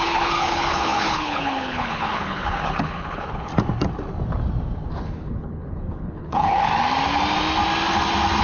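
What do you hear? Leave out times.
Corded circular saw ripping lengthwise along a pine board, its motor whining under load.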